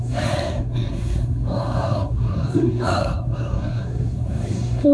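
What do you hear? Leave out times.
A girl breathing hard in a run of short, gasping breaths, out of breath from a set of sit-ups.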